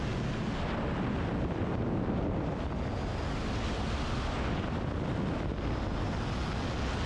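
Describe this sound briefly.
Loud, steady wind buffeting the microphone.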